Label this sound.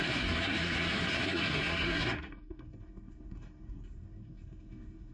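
boat motor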